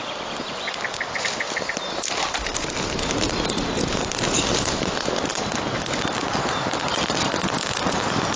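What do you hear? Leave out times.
Open-campfire cooking.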